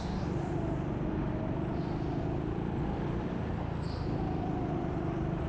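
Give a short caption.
Go-kart engine running continuously under way, its pitch slowly rising and falling several times as the kart speeds up and slows.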